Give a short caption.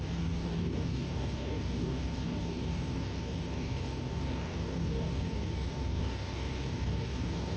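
Fiber-opening machine for polyester microfiber running: a steady whirring motor and fan noise with a low hum as it fluffs and blows out the fiber.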